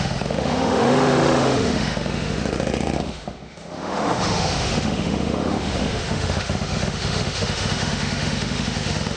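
Harley-Davidson Road Glide's Milwaukee-Eight V-twin engine rising in pitch and falling back once as the bike pulls away, then running steadily at low speed. The level drops briefly about three and a half seconds in.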